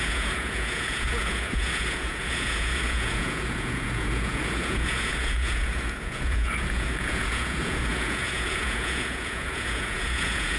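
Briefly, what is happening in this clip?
Snow hissing steadily under a rider sliding down through deep powder, with wind buffeting the body-mounted camera's microphone.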